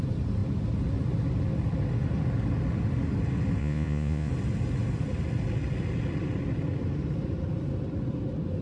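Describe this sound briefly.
Automatic car wash machinery running over the car, heard from inside the cabin: a loud, steady rushing rumble with a constant hum.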